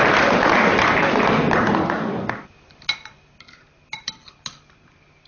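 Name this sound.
applause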